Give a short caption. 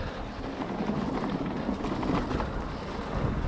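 Wind rushing over the microphone of a mountain biker's camera during a fast trail descent, mixed with the rumble and rattle of the tyres and bike over the dirt trail.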